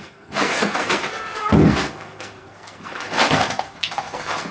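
Frozen bait packs and plastic bags rustling and knocking as they are rummaged through in a chest freezer, with one loud thump about one and a half seconds in.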